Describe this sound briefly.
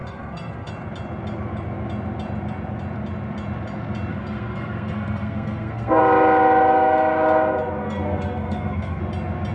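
Grade-crossing bell ringing steadily while CSX diesel freight locomotives approach, their engine rumble growing louder.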